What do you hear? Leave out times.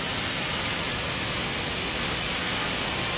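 Trumpf laser cutting machine running while it cuts 2 mm aluminium sheet: a steady, loud hiss with a faint steady hum underneath.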